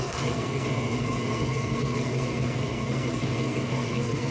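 Electric stand mixer running steadily at a constant speed, its motor giving an even hum as it mixes snack bar batter in a steel bowl.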